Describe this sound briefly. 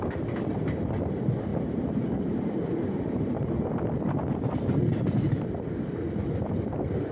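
Passenger express train (11751 Chirimiri–Rewa Express) running at speed, heard from on board by an open door or window: a steady rumble of wheels on rail with a continuous clickety-clack of clicks over rail joints.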